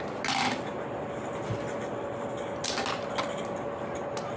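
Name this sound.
craft tools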